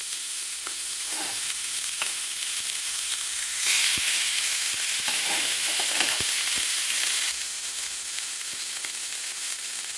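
Tenderloin steaks sizzling in hot olive oil in a ridged grill pan, starting suddenly as the meat goes down. The sizzle is louder from about three and a half to seven seconds in.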